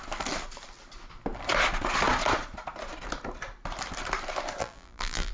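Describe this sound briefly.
Crinkling and tearing of trading-card packaging, pack wrappers and boxes, as it is handled and cleared away, in irregular bursts with short pauses.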